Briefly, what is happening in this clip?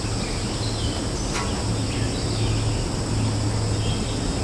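Steady high-pitched insect chorus over a low continuous hum that swells and fades, with scattered faint chirps and a few sharp clicks.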